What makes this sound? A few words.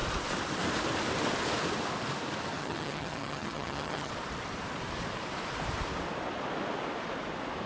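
waves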